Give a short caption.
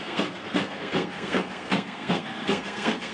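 LMS Black 5 steam locomotive No. 44871, a two-cylinder 4-6-0, working hard with a train: a regular exhaust beat that quickens as it gathers speed.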